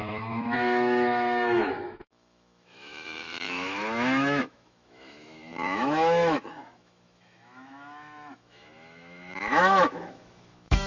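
Cattle mooing: about five separate long calls with short gaps between them, some sliding up and down in pitch, the fourth fainter than the rest. A band with strummed guitar and drums comes in just before the end.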